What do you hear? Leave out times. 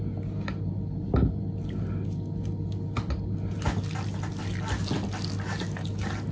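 Hands rubbing and kneading marinade into a raw pork belly: wet squelching and smacking of palms on the oily meat, over a steady hum.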